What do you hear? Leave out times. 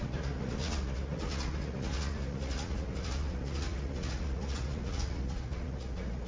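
Fairbanks Morse 32E six-cylinder two-stroke diesel stationary engine running at slow speed.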